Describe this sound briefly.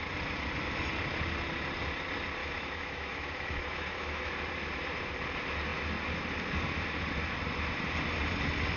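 Four-stroke kart engine heard from on board at racing speed.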